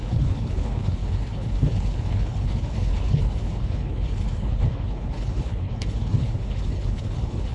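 Inside a car driving on a wet road in rain: steady low road and engine rumble with hissing tyre spray and rain. The high hiss thins for a couple of seconds about halfway through, while the car is under an overpass, and a single sharp click comes shortly after.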